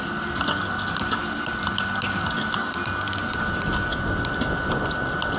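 Scattered sharp clicks and snaps at irregular intervals from recurve bows being shot along the shooting line, over a faint steady hum.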